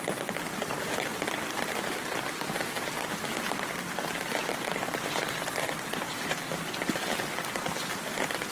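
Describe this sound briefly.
Steady rain falling, a dense patter of small drops.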